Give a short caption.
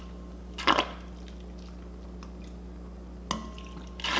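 Turkey baster squeezing and squirting liquid batter over a cut onion in a stainless steel bowl.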